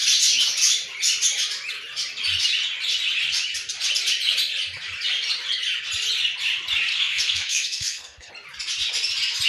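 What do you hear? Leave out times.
Budgies chirping and chattering without pause, a dense mass of quick high chirps.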